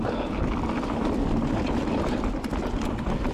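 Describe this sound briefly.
A hiker's footsteps on a trail: irregular short steps over a steady low rumble.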